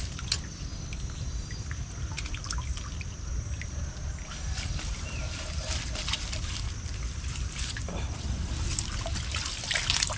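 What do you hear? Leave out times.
Water trickling and dripping.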